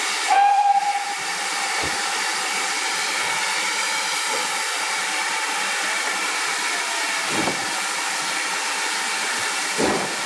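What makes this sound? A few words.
steam locomotive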